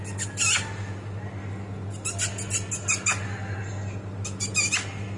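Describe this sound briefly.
Cat claws scratching and scraping on a perforated plastic laundry basket as two cats paw at it, coming in four short clusters of sharp, scratchy, squeaky sounds.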